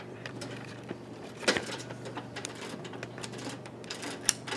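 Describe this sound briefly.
Irregular metallic clicks, rattles and knocks as a key is worked in the lock of a bulk candy vending machine and its loose coin drawer is pulled out, with quarters rattling inside. A steady low hum runs underneath.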